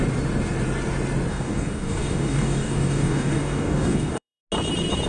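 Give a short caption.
Bus engine and road noise heard from inside a moving passenger bus: a steady low engine hum over rushing tyre and wind noise.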